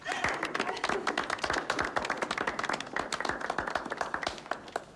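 A small group clapping, a dense patter of hand claps that thins to a few scattered claps and dies away near the end.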